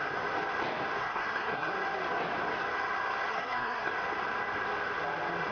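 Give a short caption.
Machinery running with a steady, loud drone and a constant whine.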